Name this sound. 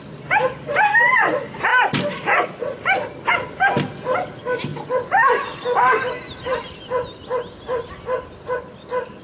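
dog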